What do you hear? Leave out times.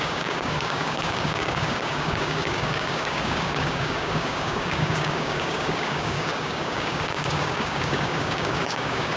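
Outdoor forest ambience recorded through a homemade binaural microphone while walking a leaf-strewn dirt trail: a steady rustling hiss with scattered sharp crackles of leaves and twigs underfoot.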